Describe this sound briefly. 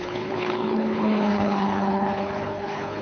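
Ferrari 458 GT3 race car's V8 engine running hard on track, its note sliding gradually lower.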